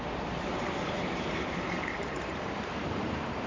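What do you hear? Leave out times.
Steady street traffic noise: a continuous wash of passing cars and engines.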